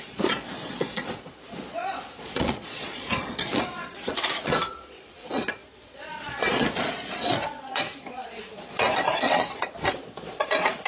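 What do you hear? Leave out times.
Metal pots, pans and lids clattering and clinking as they are handled and shifted in a carton: irregular sharp knocks, some ringing briefly.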